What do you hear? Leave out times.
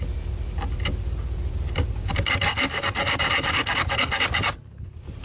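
Hand saw cutting through a split bamboo culm held in a bench vise: two runs of quick, even strokes.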